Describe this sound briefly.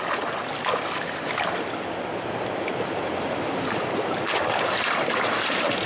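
Shallow water sloshing and splashing over a steady wash of running water.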